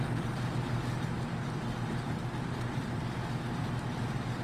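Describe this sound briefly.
Diesel engines of a Dewulf Kwatro self-propelled potato harvester and its tractors running steadily under load.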